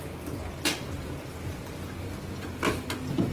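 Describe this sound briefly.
Scattered metal clinks and knocks of tools and parts as a mechanic works by hand in a car's engine bay, changing an engine mount.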